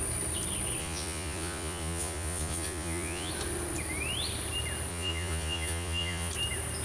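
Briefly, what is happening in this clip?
Outdoor ambience: a steady high insect drone.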